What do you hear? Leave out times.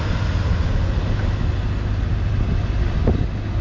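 Heavy diesel truck engine running as a Kenworth tractor pulling a lowbed trailer moves through an intersection.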